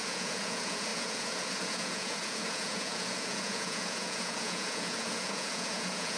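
Waterfall: steady rushing water with an even hiss.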